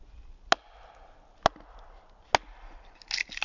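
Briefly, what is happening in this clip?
Hatchet striking and splitting small sticks of firewood on a log chopping block.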